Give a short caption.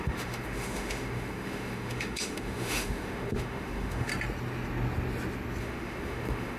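Irregular small metallic clicks and taps of a hex key and socket-head screws being worked on a subwoofer's tinsel-lead terminal block. A low steady hum runs underneath.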